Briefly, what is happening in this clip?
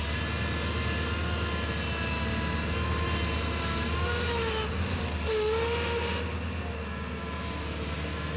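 Bobcat 722 skid steer loader's engine running steadily as it drives and pushes brush with its bucket. Several times it gets louder, with a higher wavering whine.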